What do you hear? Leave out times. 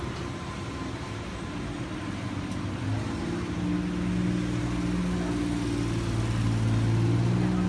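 Street traffic with a bus's engine running.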